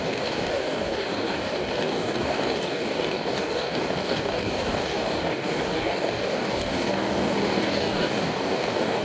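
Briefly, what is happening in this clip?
Buell 1125R V-twin motorcycle cruising at a steady speed: the engine's drone mixed with a constant rush of wind and road noise over the bike-mounted camera, with no gear changes or revving.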